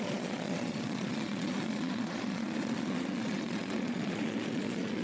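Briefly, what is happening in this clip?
Small go-kart engines running together at racing speed, a steady, even drone with no single engine standing out.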